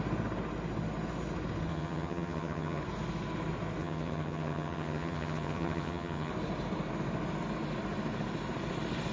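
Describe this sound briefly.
Helicopter running on the ground just after landing, its main rotor turning with a steady rapid beat.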